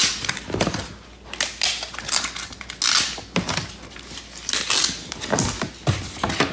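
Bagged comic books and cardboard being handled as they are pulled out of a mystery box: irregular crinkling of plastic comic bags and rustling, with several sharper crackles.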